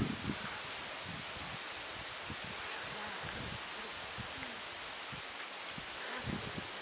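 Insects, cricket-like, trilling steadily in a high, thin band that swells and fades about once a second, with scattered faint low knocks.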